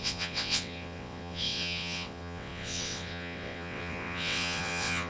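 Young snowshoe kitten mewing three times: a short mew about a second in, a higher, squeakier one a second later, and a longer mew near the end. A quick run of about eight light clicks comes first.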